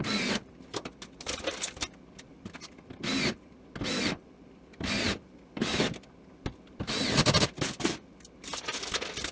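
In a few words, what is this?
cordless drill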